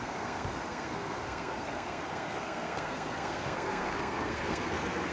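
Shallow river water running over rocks: a steady rushing with no breaks.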